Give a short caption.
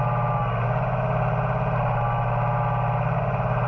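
Loud, steady engine sound of a tractor with a front loader, with a higher whine that shifts in pitch several times, typical of the loader hydraulics being worked.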